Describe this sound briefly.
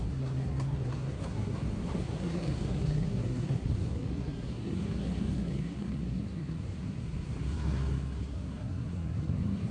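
Street traffic: motor scooters and cars passing close by one after another, engines humming, with several louder passes.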